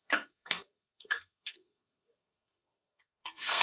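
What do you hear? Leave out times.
Scattered knocks and clicks of utensils.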